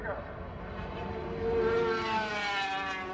Castle Donington, UK - British Motorcycle Grand Prix 2001 ...
500cc motorcycle race ... part two ... Starkeys ... Donington Park ... the race and associated noise ... Sony ECM 959 one point stereo mic to Sony Minidisk ...